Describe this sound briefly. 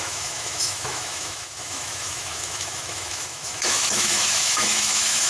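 Vegetables stir-frying in oil in a wok: a steady sizzle, with a spatula scraping and clanking against the pan in spells.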